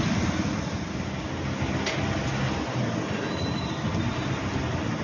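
Hot oil sizzling steadily around battered vadas deep-frying in an iron kadai, over a steady low rumble.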